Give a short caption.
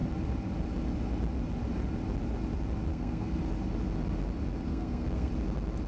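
Cabin noise of a Boeing 737-400 rolling on the ground: a steady low rumble from its CFM56 jet engines and undercarriage.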